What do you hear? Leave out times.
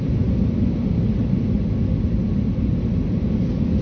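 Steady low rumble of engine and airflow noise inside a jet airliner's cabin during its descent on approach to landing.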